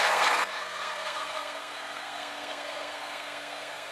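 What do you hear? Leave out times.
Corded jigsaw running, its blade sawing a curved cut through a pine board.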